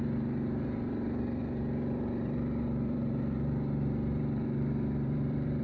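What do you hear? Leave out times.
Boat engine running steadily, a loud low drone that does not change pitch.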